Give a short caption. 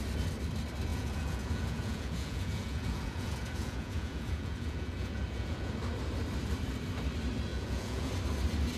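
Freight cars of a long mixed freight train rolling past at a grade crossing: a steady rumble of steel wheels on rail, with many short wheel clicks.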